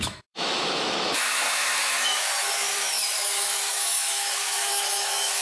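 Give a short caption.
Bostitch nail gun firing a quick series of sharp single shots into pine shiplap boards.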